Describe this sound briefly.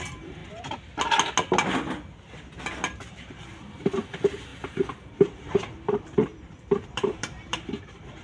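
Steel trowel scraping and spreading cement mortar over the back of a ceramic tile, with clinks of the blade against the tile.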